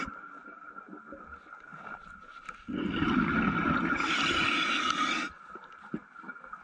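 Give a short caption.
A diver's breathing heard in the water.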